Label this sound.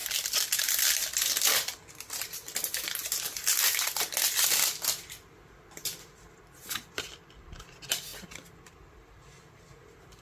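booster pack wrapper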